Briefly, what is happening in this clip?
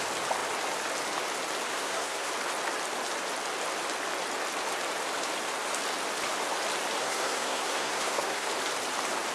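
Steady rain ambience: an even hiss of rainfall with scattered faint drop ticks, from a stock rain-sound recording laid over the scene.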